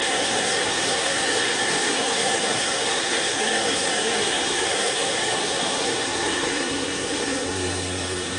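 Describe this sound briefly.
Hoover Convertible model 1010 upright vacuum cleaner running steadily while pushed over a carpeted rug, its motor freshly serviced.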